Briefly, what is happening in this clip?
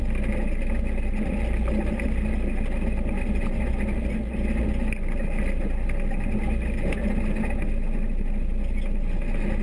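Vintage dirt-track stock car's engine and running noise heard from inside the cockpit as it drives laps, a steady loud rumble.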